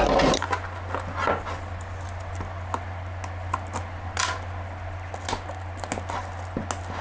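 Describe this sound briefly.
Plastic shrink-wrap being cut and peeled off a cardboard box: scattered small clicks and scrapes.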